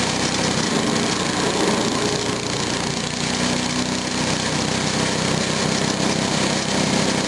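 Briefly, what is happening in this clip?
Kemp chipper-shredder running steadily on its small gas engine, a dense even machine noise while branches are fed into the hopper.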